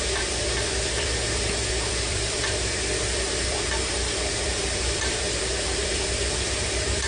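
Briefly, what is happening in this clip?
Melted beeswax-and-oil salve poured in a thin stream from a glass jug into shallow metal tins, heard only as a steady low hiss with a faint hum beneath.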